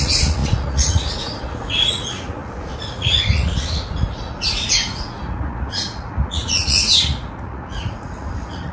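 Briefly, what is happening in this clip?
Small birds chirping.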